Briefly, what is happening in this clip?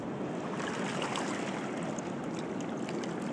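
Steady rush of the Niagara River's moving water along a rocky shore, with a few brief louder scuffs.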